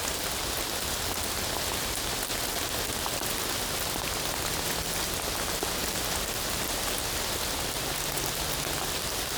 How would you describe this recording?
Rain is falling in the woods. It's a soft ambiance, even if this rain is quite boring for us.